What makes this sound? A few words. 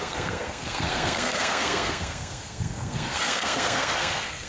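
waves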